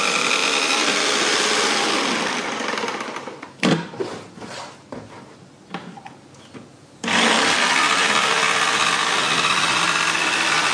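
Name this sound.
jigsaw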